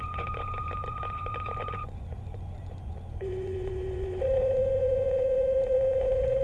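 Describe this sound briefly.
Fire-department paging tones over a two-way radio.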